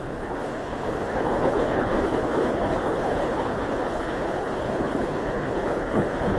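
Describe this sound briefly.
Ocean surf washing and breaking over rock ledges, a loud continuous rush.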